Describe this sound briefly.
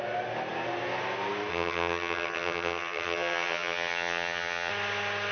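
Felder Format 4 spindle moulder (shaper) spinning its 220 mm Profil 45 carbide-knife raised-panel cutter head up from a standstill.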